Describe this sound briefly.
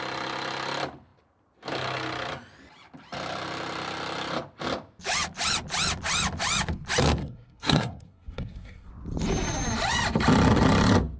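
Cordless impact driver driving screws through a steel T-hinge into wooden door planks.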